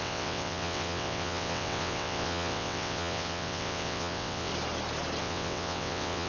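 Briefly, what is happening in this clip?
Steady rush and splash of water churned up by a pickup truck's wheels as it wades through shallow floodwater, with a low, even hum underneath.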